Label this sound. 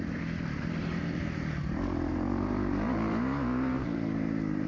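dirt bike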